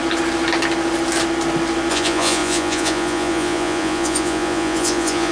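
Irregular clicks of a computer keyboard being tapped at a studio workstation, over a steady electrical hum.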